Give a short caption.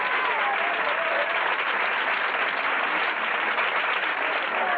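Audience applauding steadily in a small crowded room, with voices calling out over the clapping.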